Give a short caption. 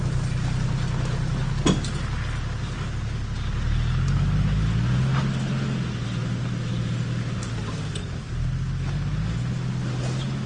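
Toyota Land Cruiser Troop Carrier driving on a rough dirt track.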